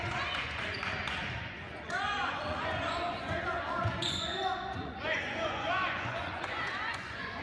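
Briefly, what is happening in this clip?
Basketball game sounds in a gym.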